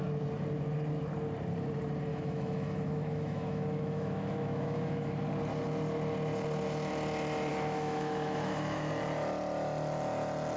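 TQ midget race car engine running at speed around the track. The sound swells as the car passes close about halfway through, then falls away near the end.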